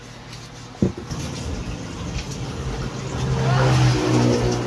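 Cooking oil poured from a bottle into a pan of raw fish and vegetables, the pouring building up over the last second and a half, with a sharp click about a second in, over a steady low hum.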